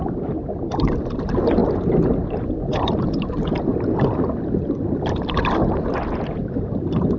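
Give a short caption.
Water splashing and washing around a kayak being paddled on a river, with repeated paddle splashes and wind buffeting the microphone.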